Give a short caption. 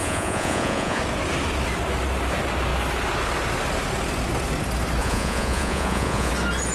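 Heavy diesel tractor-trailer trucks passing close by: a steady loud roar of engines and tyres.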